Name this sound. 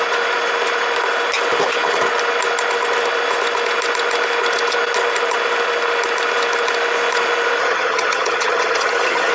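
knife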